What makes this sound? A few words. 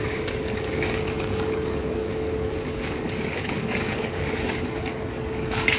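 shopping cart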